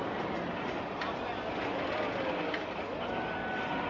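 Bolliger & Mabillard inverted roller coaster train running on its steel track through the vertical loop, a steady loud noise, with riders' voices gliding over it from about halfway through.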